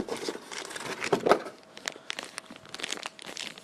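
Plastic packaging crinkling and rustling as accessories are handled out of a cardboard box. It is a dense run of irregular crackles over the first second and a half, then sparser and quieter.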